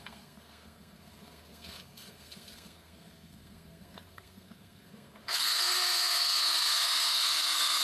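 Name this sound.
cordless drill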